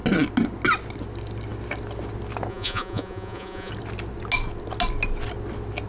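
A spoon clinking and scraping in a bowl of soup, a few light separate clinks, the last near the end with a brief ring.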